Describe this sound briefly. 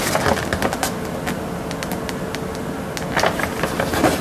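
A folded paper instruction sheet rustling and crinkling as hands shift and slide it, in two bouts of crackly handling noise, the first the louder.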